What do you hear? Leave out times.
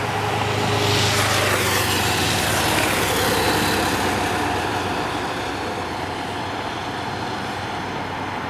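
A road vehicle passing close by.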